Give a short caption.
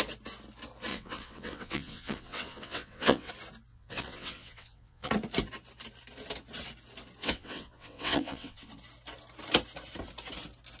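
Scissors cutting through foam board: an irregular series of sharp snips, with the board rubbing and scraping against the blades between them.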